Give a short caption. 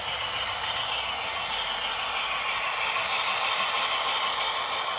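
HO scale model train running: a steady rattle and clatter of metal wheels and gearing on the track.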